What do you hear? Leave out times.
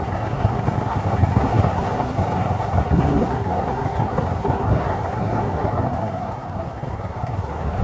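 A vehicle running steadily while driving along, engine and road noise heard from on board, with a constant mid-pitched drone.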